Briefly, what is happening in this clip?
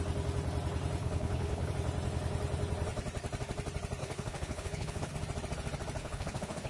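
1990 Eicher tractor's diesel engine running with a steady, even throbbing beat.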